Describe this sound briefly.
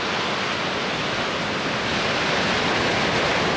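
Sea waves breaking and washing up a beach.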